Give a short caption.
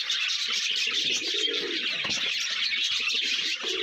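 Domestic pigeons cooing again and again, over a constant high chirping of many birds.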